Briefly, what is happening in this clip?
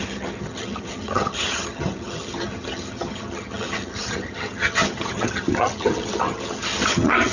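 Golden retriever puppies play-fighting with an adult golden retriever: scuffling, mouthing and short dog vocal sounds scattered through.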